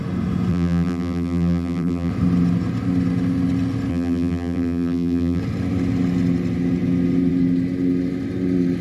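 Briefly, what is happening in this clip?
Tractor engines running under load with a trailed forage harvester cutting silage, a loud steady low drone.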